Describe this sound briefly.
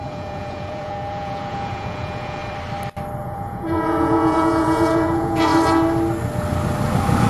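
A steady two-tone level-crossing warning signal sounds as an Indonesian passenger train approaches at speed.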